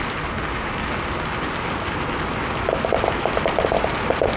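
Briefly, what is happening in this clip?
A soft, steady hiss.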